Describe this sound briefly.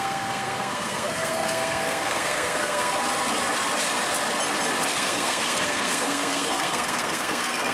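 Diesel-hauled passenger train passing close by, the coaches' wheels clattering over the rail joints in a steady loud rumble.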